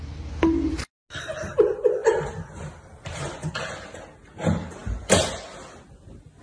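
A person laughing, with a couple of sharp knocks in the middle.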